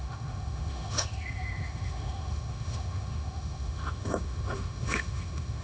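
Macaque biting into a crunchy green vegetable: two sharp crunches about a second apart, near the end, over a faint low rumble of outdoor air.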